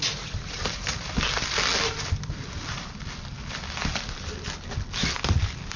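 Packing wrap being pulled and torn off a piece of furniture by hand, crinkling and tearing in irregular bursts.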